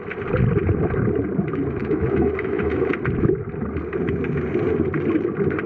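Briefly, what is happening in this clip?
Muffled underwater rumble of scuba regulator exhaust bubbles, heard through a waterproof camera housing. The churning noise runs steadily and dips briefly a few times.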